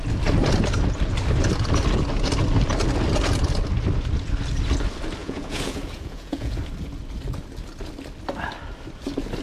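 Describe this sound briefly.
Mountain bike ridden down a dirt trail: wind rushing over the microphone and tyres running over the ground, with many small knocks and rattles from the bike over bumps.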